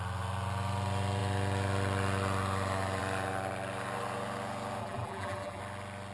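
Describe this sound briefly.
Paramotor's two-stroke engine and propeller droning as the paramotor flies low past, growing louder and fading again.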